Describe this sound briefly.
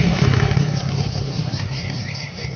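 Edible-nest swiftlet calls, a dense, unbroken chatter of rapid chirps and trills, from a swiftlet house's call-playback speakers being tested, mixed with the swiftlets circling the house.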